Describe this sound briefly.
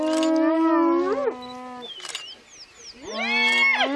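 Hyena calling.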